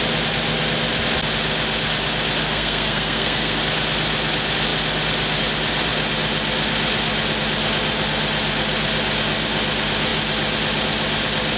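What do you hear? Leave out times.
2015 Infiniti Q70's 3.7-litre V6 idling steadily after a cold start, with a fast ticking and tapping from the top of the engine that the owner takes to be normal for this engine.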